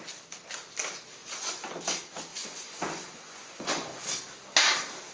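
Handling noises during leg waxing: a quick run of short rustles and light knocks, with one louder, sharp knock a little under five seconds in.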